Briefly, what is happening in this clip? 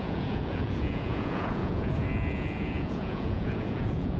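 Surf breaking and rushing through shallow water in a steady loud wash, with wind buffeting the microphone. Bathers' voices call out now and then over it.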